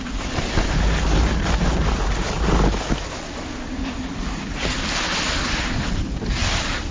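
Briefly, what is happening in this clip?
Wind buffeting the microphones of a GoPro Max camera as a skier descends.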